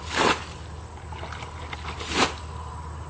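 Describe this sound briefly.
Plastic bucket bailing muddy water from a shallow pond.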